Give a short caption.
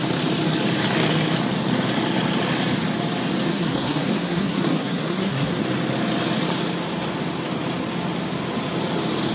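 Gas-engine pressure washer running steadily, with the hiss of its high-pressure water spray on concrete.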